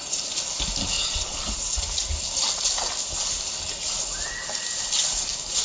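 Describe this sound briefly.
Footsteps on a grassy forest path, with feet and legs swishing through grass and ferns and irregular light crackles underfoot.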